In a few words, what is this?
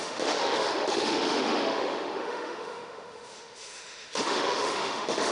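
tennis ball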